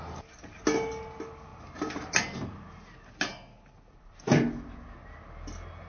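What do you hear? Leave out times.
Several sharp metallic knocks and clanks.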